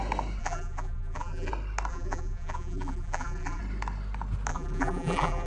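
Irregular light clicks and taps, about two or three a second, over a steady low hum, with a louder cluster of taps near the end.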